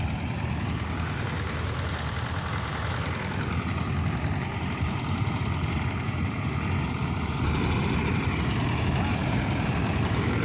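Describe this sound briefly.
Massey Ferguson combine harvester running steadily, its mechanical noise growing louder throughout.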